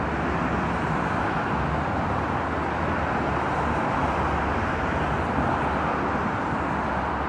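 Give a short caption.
Steady road traffic noise.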